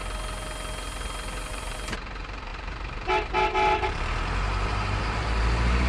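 Miniature RC dump truck tooting its horn in two or three short blasts, then a low steady engine drone as it drives off. Before the horn there is a steady mechanical whir while the tipper bed is down.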